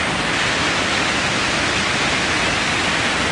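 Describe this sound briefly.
Small jungle waterfall pouring onto rocks: a steady, unbroken rush of falling water.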